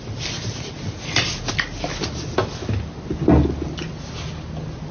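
Gloved hands handling and turning a large block of chalk: faint rubbing and scraping with scattered small clicks, and one louder knock about three and a half seconds in.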